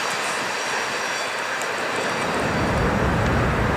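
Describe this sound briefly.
Double-stack container freight train rolling past, steel wheels running on the rails with faint high squealing tones, the noise easing off as the cars move away.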